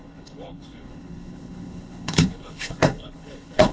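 Three sharp clacks of hard trading-card cases and a card box being handled and set down on a tabletop in the second half, the last the loudest, over a faint low steady hum.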